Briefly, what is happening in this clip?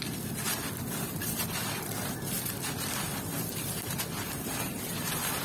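Hands crumbling clumps of dry, gritty red dirt and gravel so that they pour back onto the pile: a continuous crunchy rustle of falling grit with many small crackles.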